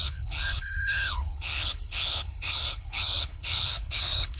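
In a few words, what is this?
bird chicks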